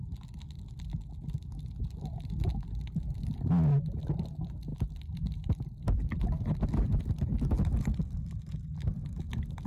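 Sea water sloshing and churning around a camera held at or under the ocean surface, heard as a loud, irregular low rumble with splashy crackle. A brief low tone stands out about three and a half seconds in.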